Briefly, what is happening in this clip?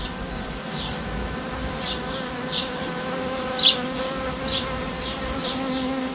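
Honeybees buzzing around an open hive, a hum that swells and fades, with a few sharp knocks as the hive is worked.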